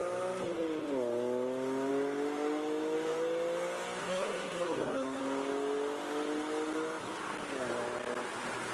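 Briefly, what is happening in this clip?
BMW E46 M3's S54 inline-six with an aftermarket Top Speed muffler, heard inside the cabin, accelerating hard through the gears. Its pitch climbs and drops at each upshift, over two separate pulls.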